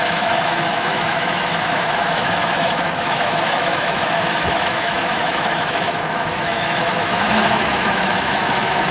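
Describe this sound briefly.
Small four-wheel drive's engine running steadily at low revs as it wades through deep, muddy creek water.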